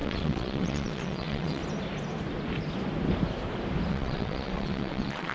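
Wind buffeting the microphone in a steady rumble, with faint crunching footsteps on a gravel path.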